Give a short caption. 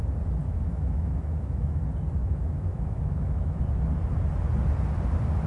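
Steady, loud, low rumble of a vehicle driving along a snow-covered road: engine and tyre noise heard from the moving vehicle.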